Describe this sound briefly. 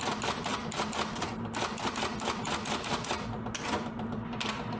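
Rapid mechanical clatter like fast typing, over a steady hum.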